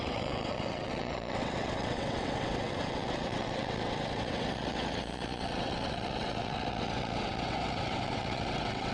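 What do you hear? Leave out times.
PZL W-3 Sokół helicopter's engines and rotor making a steady drone overhead, its tone sweeping slowly as it moves across the sky.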